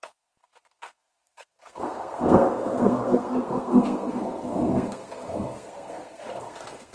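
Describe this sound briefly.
Scattered faint ticks.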